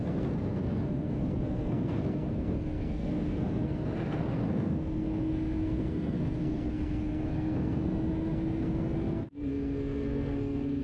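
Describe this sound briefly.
BMW S1000RR inline-four engine running at highway speed under heavy wind rush on the microphone.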